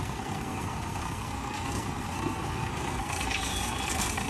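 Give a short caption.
Mahindra 275 DI XP Plus tractor's three-cylinder diesel engine running steadily as its front loader bucket scoops into a sand pile.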